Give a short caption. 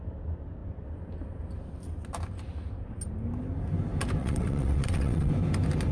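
Steady low rumble inside a Scania P truck's cab.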